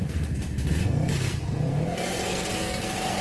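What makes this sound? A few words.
motorcycle engine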